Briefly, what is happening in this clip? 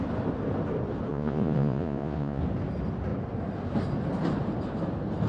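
Autorack freight cars rolling slowly past at close range: steel wheels rumbling on the rails, with irregular sharp clicks and clanks.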